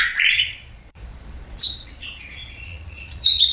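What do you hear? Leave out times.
White-rumped shama singing loudly.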